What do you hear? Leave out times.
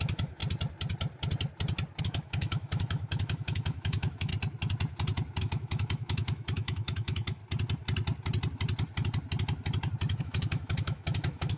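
Harley-Davidson Shovelhead 45-degree V-twin idling with a steady train of exhaust pulses.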